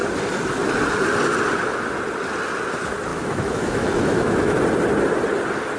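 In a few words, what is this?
ocean waves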